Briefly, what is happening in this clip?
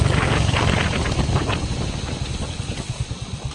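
Royal Enfield Meteor 350's single-cylinder engine running at road speed with wind rush over the microphone.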